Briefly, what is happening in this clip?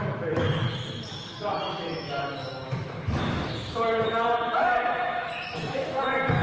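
Players' voices calling out during a basketball game, over a basketball being dribbled on a gym floor, in a large echoing gym.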